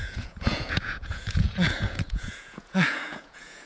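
A man panting hard from a steep uphill run, quick heavy breaths close to the microphone that ease off near the end.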